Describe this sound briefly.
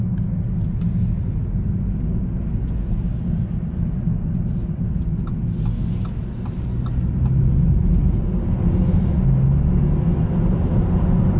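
Engine and road noise of a 2019 Bentley Continental GT heard from inside the cabin while driving.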